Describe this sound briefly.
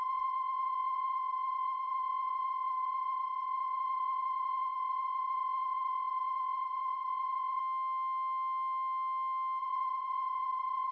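Steady, unbroken 1 kHz reference test tone of the kind that runs under broadcast colour bars, held at a constant level with faint overtones.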